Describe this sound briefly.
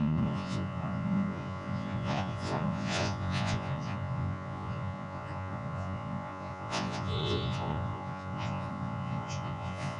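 Steady hum of a running appliance, made of several fixed tones. Occasional handling clicks and rustles break in.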